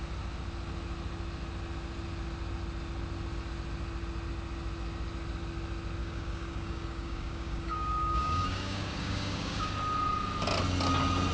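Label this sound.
back-up alarm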